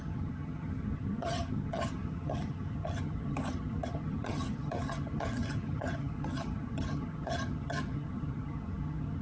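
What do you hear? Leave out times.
A metal spoon scooping flour from a plastic tub into a plastic bowl.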